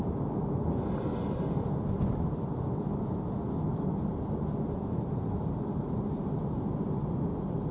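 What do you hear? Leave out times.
Steady rumble of road and rail noise heard from inside a car pacing a CSX freight train.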